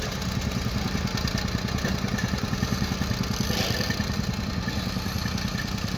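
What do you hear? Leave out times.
Petrol tamping rammer (jumping-jack compactor) running steadily, its small engine and pounding foot making a fast, even chatter as it compacts the trench soil.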